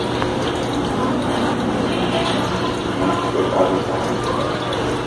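Steady trickle of aquarium water, with faint voices in the background.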